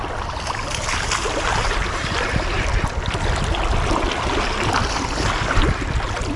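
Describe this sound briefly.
River current rushing steadily, with wind gusting on the microphone in a low rumble.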